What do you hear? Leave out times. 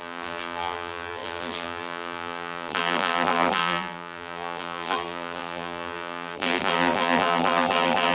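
Rapid metal-on-metal hammering of a small sheet-steel patch, knocking it into shape to fit a cutout in a motorcycle petrol tank. The hammering comes in three spells.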